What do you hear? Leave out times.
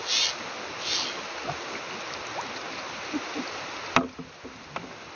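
Steady hiss of wind and water around a small wooden boat on a river.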